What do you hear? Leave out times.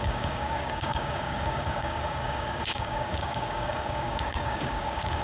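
Small metallic clicks and scrapes of a lock pick and tension wrench working the keyway of an American 2500 six-pin puck padlock during picking.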